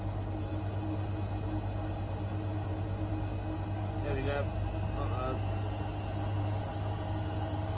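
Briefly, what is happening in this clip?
Bendix front-loading washing machine on its 1000 rpm final spin with an unbalanced load: a steady motor hum and drum whir.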